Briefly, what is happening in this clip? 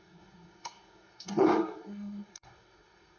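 Computer mouse clicking.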